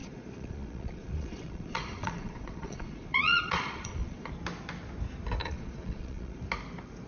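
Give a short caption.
A metal fork clinks and scrapes against a small ceramic bowl many times as a baby monkey eats from it with the fork.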